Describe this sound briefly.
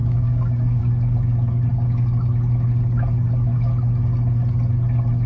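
Aquarium filter pump running, heard from underwater inside the tank: a loud, steady low hum with a faint, irregular trickle of water over it.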